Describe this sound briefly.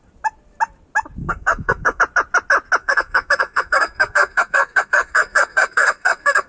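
Female chukar partridge calling from its cage.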